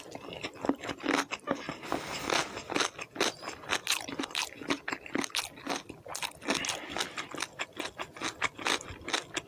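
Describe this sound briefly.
Close-miked chewing and biting of chicken curry with rice eaten by hand: a steady run of short mouth clicks and smacks.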